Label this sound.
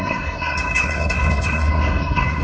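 crossing bell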